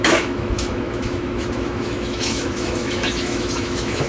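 Water running from a kitchen tap, a steady rush with a faint steady hum, after a short knock just after the start.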